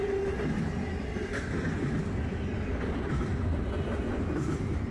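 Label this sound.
freight train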